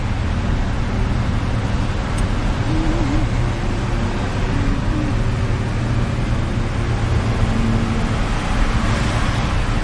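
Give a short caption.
Car driving at speed, heard from inside the cabin: a steady low rumble of engine and tyres on the road.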